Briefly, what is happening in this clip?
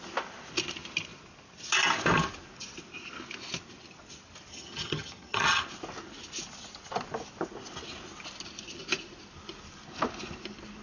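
Small hard objects knocking and clinking as tools and headphone parts are handled on a workbench.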